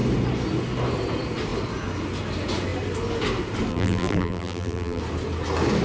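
Bowling alley sound: bowling balls rolling down the lanes with a steady low rumble, and a single sharp knock about four seconds in.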